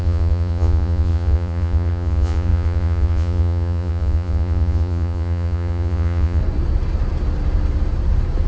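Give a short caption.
Steady low rumble and hum of a large car ferry's engines and onboard machinery.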